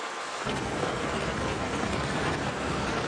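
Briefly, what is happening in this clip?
Wind rushing over the microphone of a camera mounted on a moving motorcycle: a loud, steady rush that drowns out the engine, its low rumble easing briefly a few times.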